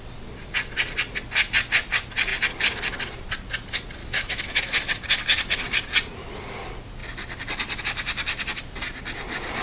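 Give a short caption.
Paintbrush scratching over watercolour paper in rapid short dry-brush strokes, a faint scratchy rasp broken by brief pauses.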